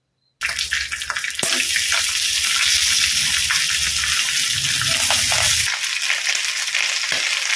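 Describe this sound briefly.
Pieces of buffalo tripe (botti) sizzling as they fry in a pan, stirred with a wooden spatula, heard in a few cut-together takes.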